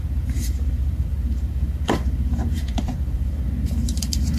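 Trading cards and a booster pack being handled on a table: a sharp click about two seconds in, then a few light taps and rustles near the end, over a low steady hum.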